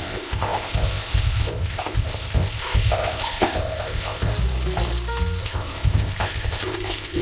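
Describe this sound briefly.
Raw potato cubes sizzling as they fry in hot sunflower oil in a nonstick pan, stirred now and then with a plastic spatula.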